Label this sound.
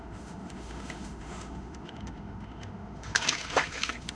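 fish splash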